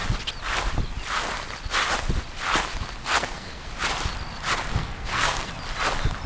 Soundscapes > Nature
footsteps marshy ground 2
walking in May in the marshy fields of the island of Foula. Recorded with a zoom H5
gras, marsh, walking, footsteps